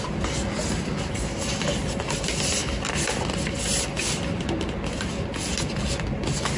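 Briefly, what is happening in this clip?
Hands handling and turning a cylindrical metal whisky gift tin on a wooden table.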